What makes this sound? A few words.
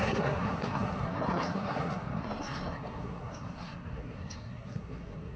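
swimming dog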